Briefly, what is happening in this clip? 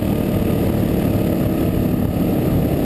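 ATV (quad bike) engine running as it rides along a dirt track, its pitch wavering a little with the throttle, over a steady low rumble.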